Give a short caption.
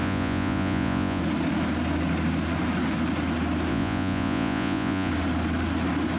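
Diesel engine of a Kubota rice combine harvester running steadily, a loud, even low hum at a constant pitch.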